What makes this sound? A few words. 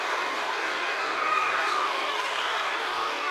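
crowd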